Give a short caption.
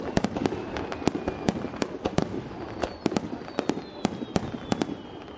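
Aerial fireworks display: a dense, continuous barrage of bangs and crackles from bursting shells, with several whistles falling in pitch running through it.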